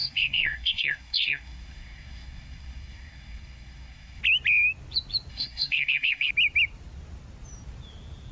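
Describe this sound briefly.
Tropical mockingbird (Mimus gilvus) singing.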